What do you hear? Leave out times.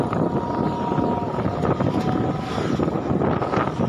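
Steady, loud road noise from riding along a busy street: vehicle engines and tyre rumble mixed with wind on the microphone.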